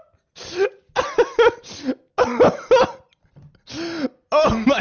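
A man laughing hard in repeated short bursts, with pauses between fits.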